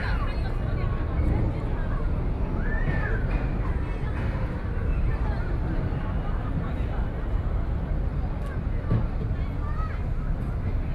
Mechanical sound Recreation Area, The play area in the park, Crowd, Cries, Binaural recording, Zoom H6+ Soundman OKM II
Huangpu, Shanghai, China